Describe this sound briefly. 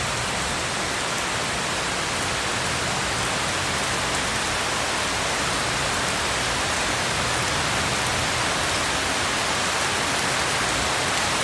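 Steady rain falling on a swimming pool and wet tiled terrace: an even hiss that grows slightly louder over time, with sharper close raindrop ticks in the later part.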